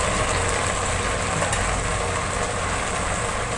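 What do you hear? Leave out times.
Fish curry sizzling steadily in a metal kadhai.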